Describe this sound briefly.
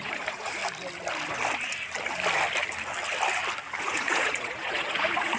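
Bare and booted feet wading through shallow standing rainwater, making irregular sloshing and splashing.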